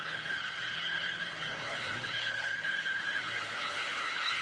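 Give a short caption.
A car doing donuts, its tyres squealing in a steady, wavering screech over the running engine.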